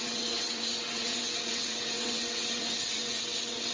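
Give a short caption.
Power grinder running steadily, a constant motor hum under a continuous grinding hiss.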